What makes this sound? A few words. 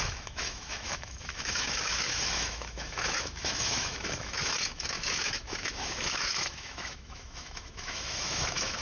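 camp bed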